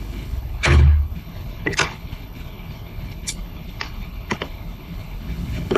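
Sharp clicks and taps of small glass and plastic skincare bottles being handled and set down, with a short rustling clatter about six seconds in as an item is dropped into a small bin lined with a plastic bag.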